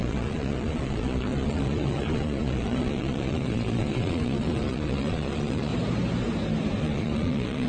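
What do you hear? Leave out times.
Caterpillar 312D excavator's diesel engine running steadily while the machine is worked.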